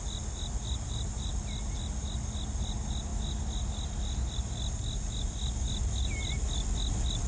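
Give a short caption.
Crickets chirping in a fast, even rhythm over a steady high insect hiss.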